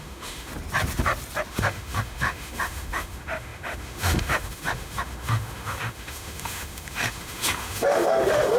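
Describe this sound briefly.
Corgi panting in play while it grabs and tugs a plush toy, with many short, sharp noises scattered throughout.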